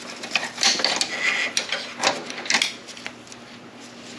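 A handful of light metallic clicks and clinks from a socket wrench and the loosened 12 mm fuel-tank bolt being handled, spread over the first three seconds or so.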